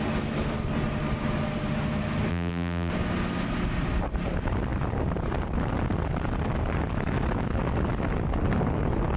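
Twin Yamaha 250 hp outboard motors running steadily at speed, with the rush of water from the hull and wind on the microphone. About halfway through the engine tone fades back and the wind and water noise take over.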